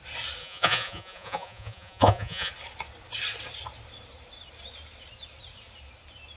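Things being handled and knocked about on a wooden desk while someone rummages for a notepad: a handful of short knocks and rubs in the first half, the loudest a knock about two and a half seconds in, then mostly quiet.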